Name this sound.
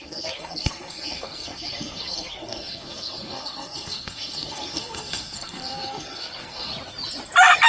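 rooster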